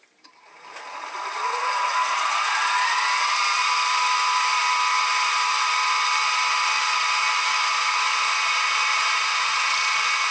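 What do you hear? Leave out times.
A few light clicks.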